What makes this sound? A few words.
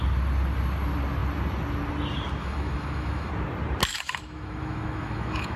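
hammer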